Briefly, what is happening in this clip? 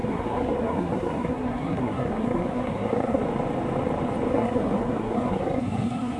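Steady mechanical drone of a running engine, like a large vehicle idling, with several steady tones over a rumble.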